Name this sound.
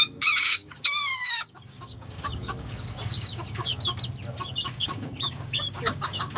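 rooster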